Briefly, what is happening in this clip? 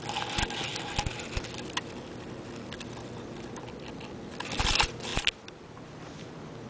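Artificial Christmas tree branches rustling and crackling in two bursts.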